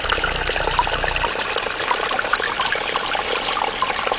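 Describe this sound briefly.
Small indoor fountain's water trickling and splashing steadily, with many small drips.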